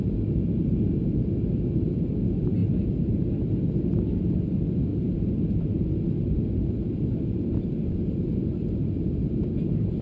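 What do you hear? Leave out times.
Steady low rumble of engine and airflow noise inside the cabin of a Boeing 737-800 descending on approach, its CFM56 turbofans at reduced thrust, heard from a window seat over the wing.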